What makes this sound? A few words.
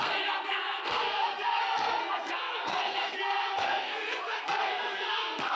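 chest-beating crowd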